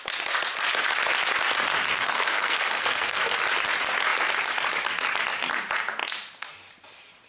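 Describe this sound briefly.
Audience applause: a few scattered claps.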